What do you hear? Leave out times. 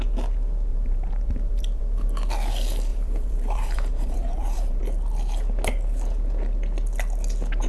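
Close-miked chewing of sauce-glazed fried chicken: wet, crackling crunches of the fried coating, irregular and continuous, with mouth and biting sounds.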